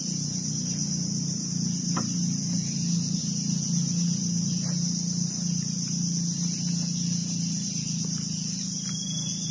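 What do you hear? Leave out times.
Steady, high-pitched chorus of insects in mangrove forest.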